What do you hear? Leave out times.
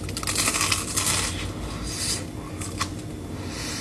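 Biting into and chewing a crispy Korean corn dog with a crust of fried potato pieces.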